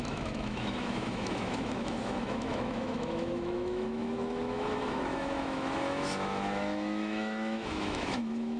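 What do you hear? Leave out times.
BMW 525i E34's 24-valve straight-six, heard inside the cabin under hard acceleration on track.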